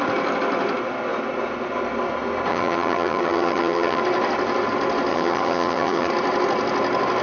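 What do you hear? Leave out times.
Drill press spinning a small end mill that is milling into steel roll-cage tubing, which the owner suspects is hard DOM tubing: a loud, steady cutting noise with the motor's hum.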